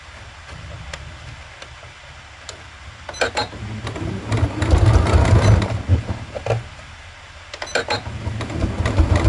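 Domestic electric sewing machine stitching fabric in two runs, the first starting about three seconds in and the second about seven and a half seconds in, each lasting roughly three seconds.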